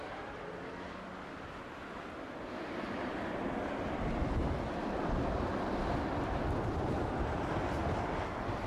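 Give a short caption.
Jet engines of a ZIPAIR Boeing 787 airliner rumbling as it rolls out on the runway after touchdown.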